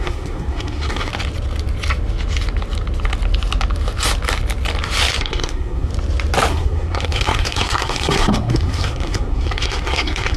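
Crinkling and tearing of packaging with scattered small clicks as a new pit bike drive chain is unwrapped and handled, with one louder thump about three-quarters of the way through.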